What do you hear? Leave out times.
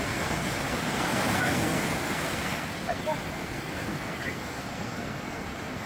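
Lake Superior waves breaking and washing up the shallows of a sandy beach, a steady rush of surf and sloshing water around people wading with a seine net.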